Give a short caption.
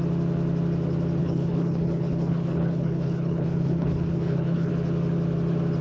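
Magni M16 gyrocopter's engine and pusher propeller droning steadily in cruise flight, heard from the open cockpit.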